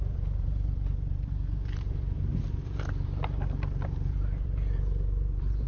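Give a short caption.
Pickup truck engine running steadily at low revs, with scattered short knocks and clatter of things being handled.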